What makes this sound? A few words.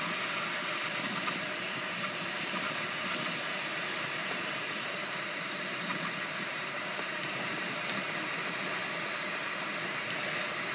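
glider airflow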